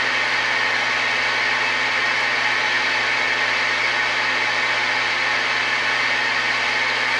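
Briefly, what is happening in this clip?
Steady static hiss from a CB radio receiver's speaker, with a low steady hum underneath.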